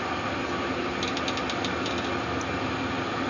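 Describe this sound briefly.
Towboats' diesel engines running with a steady drone as they push barges past each other on the river.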